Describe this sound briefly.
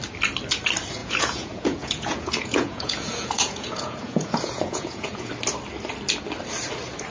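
Close-miked chewing and biting of chicken and rice, with many soft, irregular mouth clicks and smacks.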